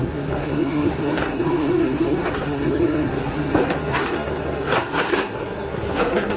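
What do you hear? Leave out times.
Hydraulic excavator running steadily at work.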